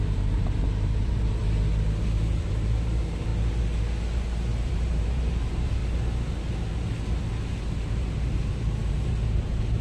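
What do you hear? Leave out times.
Auto-rickshaw's small engine running steadily while driving, heard from inside the open cab.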